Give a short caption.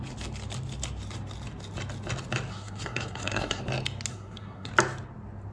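Crisp crackling and crunching as a sesame-crusted tahini bun is torn and cut with a metal utensil on a ceramic plate.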